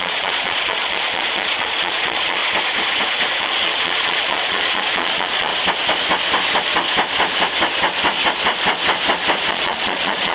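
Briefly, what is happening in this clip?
Steam locomotive hauling a goods train, its exhaust beating in a steady rhythm that grows louder and sharper as it approaches.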